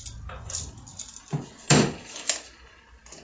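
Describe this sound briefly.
Light clinking and rattling of wires and a toggle switch being handled and connected at a metal electrical box.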